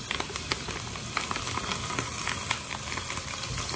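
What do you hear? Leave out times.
Diced ham frying in hot vegetable oil in a pot.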